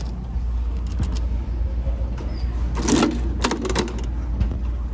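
Quarters going into a bouncy-ball vending machine's chrome coin mechanism and its metal handle being turned: a couple of faint clicks, then a louder run of sharp metallic clicks and rattles about three seconds in.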